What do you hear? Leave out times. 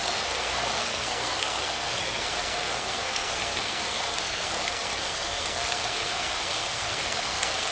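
Steady rain falling, an even hiss with scattered faint drop ticks.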